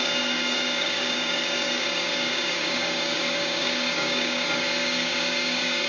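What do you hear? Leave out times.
Robotic friction stir welding machine running steadily, its spindle turning the tool as it stirs and traverses along a magnesium alloy joint: a constant mechanical whir with several held tones and a hiss, unchanged in level throughout.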